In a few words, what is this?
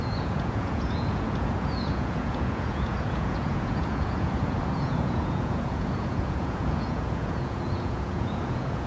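bird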